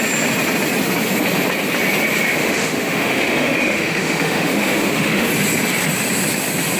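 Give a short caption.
Freight cars rolling past at close range: steel wheels clattering and rumbling on the rails, with a few brief high-pitched wheel squeals.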